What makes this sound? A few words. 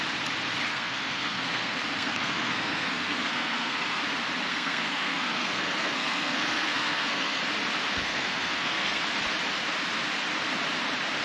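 sea waves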